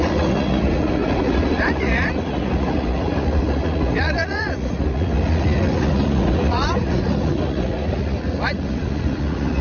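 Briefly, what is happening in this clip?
Freight cars of a long Union Pacific train rolling past close by: a steady rumble of steel wheels on rail, with short high squeals from the wheels now and then.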